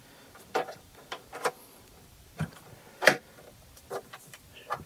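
About eight light, scattered clicks and knocks, the loudest a little past three seconds in: the clamps on a Cutie Breeze quilting frame's carriage being pushed against a sewing machine and pressed down to lock.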